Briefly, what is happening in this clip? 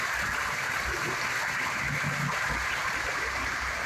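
HO-scale model train, an FS E444 electric locomotive hauling passenger coaches, running on the layout track: a steady rolling hiss of wheels on rails with a faint motor whine and irregular light clicking.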